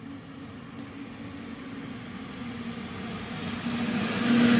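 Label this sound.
passenger train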